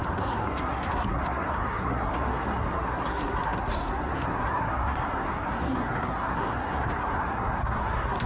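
Steady low rumbling background noise, with a few faint clicks scattered through it.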